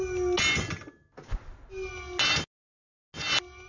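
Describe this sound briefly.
A steady whine from the pull-test rig under load, falling slightly in pitch, ends in a sharp bang as a 7/16 bolt shears off under a tensile pull.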